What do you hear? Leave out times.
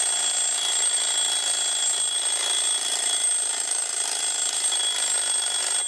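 1960s Smiths mechanical alarm clock ticking.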